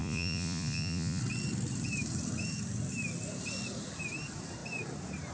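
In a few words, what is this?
crossing signal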